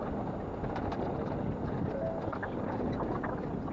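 Running noise of a diesel railcar heard from inside the carriage, played back at five times normal speed: a dense, hurried rumble with a rapid jumble of small clatters.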